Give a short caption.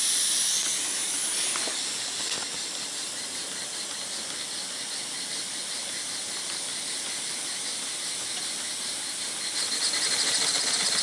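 Small vertical single-cylinder Sipp steam engine running on low-pressure steam.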